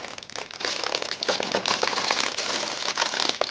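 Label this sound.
plastic wrapper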